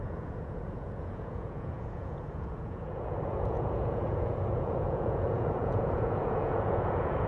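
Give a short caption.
Jet airliner engines running at an airport.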